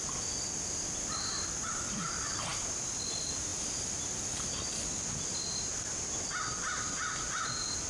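Steady high-pitched drone of summer insects, with a few short harsh calls about two seconds in and four more in quick succession near the end, and a single sharp click just before three seconds in.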